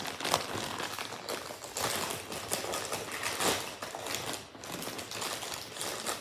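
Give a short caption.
Package wrapping rustling and crinkling as it is handled and opened, in irregular crackles throughout.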